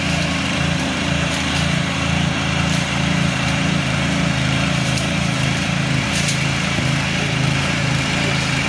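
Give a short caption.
A power weeder's 7 hp petrol engine running steadily under load as its rotary tines till dry, sandy soil, with a few short clicks scattered through.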